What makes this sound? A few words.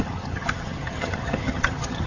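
oil extractor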